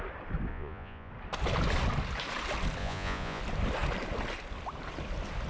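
Wind buffeting the microphone over water sloshing and splashing around a sea kayak, with the sound turning brighter and more splashy about one and a half seconds in.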